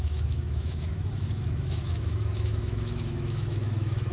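An engine running steadily, a low hum with a fast flutter, with faint light ticks of a knife slicing through fruit.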